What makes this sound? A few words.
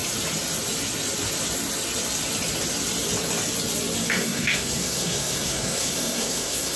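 water tap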